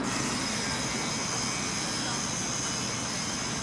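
Heavy construction machinery running at a demolition site, a constant engine drone with a hiss above it that holds steady without a break.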